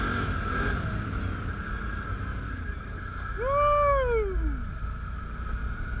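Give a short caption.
ATV engine running under way on a dirt trail, a steady low rumble with a constant higher whine.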